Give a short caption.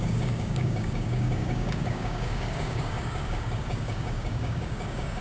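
Road traffic noise: vehicle engines on a busy road, a steady low rumble.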